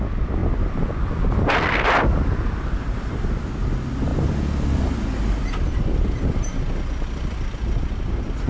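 Wind buffeting a GoPro's microphone while riding an electric bike through traffic, a steady low rumble. A sharp hiss lasting about half a second comes around a second in and is the loudest sound.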